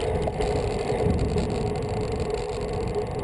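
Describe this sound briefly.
Steady wind noise buffeting the microphone of a camera riding on a moving road bike.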